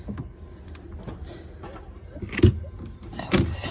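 Knocks, clicks and scraping as a camper van's wooden entrance-step lid is worked loose and lifted off the battery compartment beneath, with two louder thumps about two and a half and three and a half seconds in.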